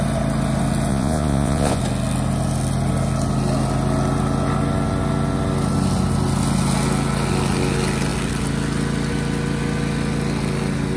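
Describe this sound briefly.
Kawasaki engine of a Tracmow XROT80 remote-controlled tracked slope mower running steadily as it mows grass. It grows louder as the mower comes closer.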